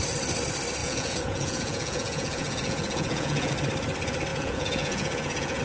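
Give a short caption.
Wood lathe spinning a large blue resin-and-wood blank while a hand-held gouge cuts into it, a continuous scraping cut over the lathe's running motor.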